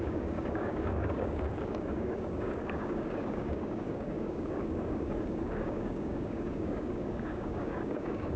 Jūrmala, Latvia, in the sand
hydrophones buried in the dunes' sand, near the roots of the grass
22 August